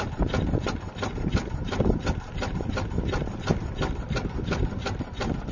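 A small boat's engine running low and steady, with irregular knocks and slaps over it, about three a second.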